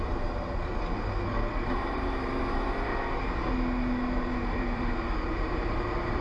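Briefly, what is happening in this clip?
Spec E36 BMW race car's straight-six engine at racing speed. Its pitch climbs slowly and drops off several times as the driver shifts or lifts for corners.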